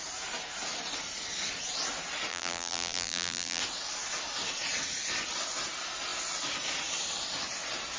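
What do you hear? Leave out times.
VaporChief 125 steam cleaner's nozzle jetting steam mixed with injected no-rinse chemical onto a car's paint: a loud, steady hiss.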